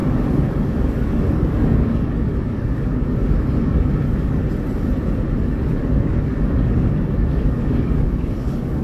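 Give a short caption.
Steady low rumble of road and engine noise heard from inside a moving car with the windows up.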